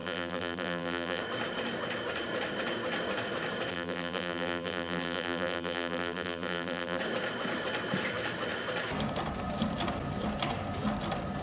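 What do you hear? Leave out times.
Homemade Stirling engine running steadily, its flywheels, crank linkage and piston making a fast, even mechanical ticking while it drives a magnet through a shaker-flashlight coil to light an LED.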